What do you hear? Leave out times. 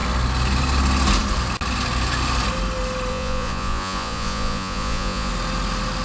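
Engine of a homemade backhoe excavator running steadily while the hydraulic boom and bucket dig.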